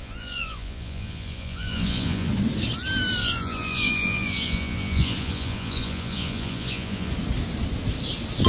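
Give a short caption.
Cat meowing: a string of short, high meows through the stretch.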